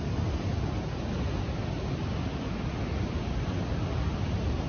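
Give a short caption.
Ocean surf breaking over a rocky shore: a steady, continuous rush of white water with no single crash standing out.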